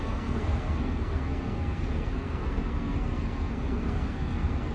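Steady low rumble of outdoor city background noise, with no distinct events.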